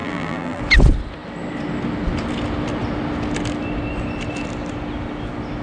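Outdoor background with a steady low hum. About a second in comes a short thump with a quick high note sliding downward, then a few faint high ticks.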